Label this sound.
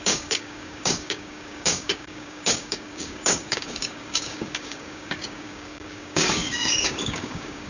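hammer on anvil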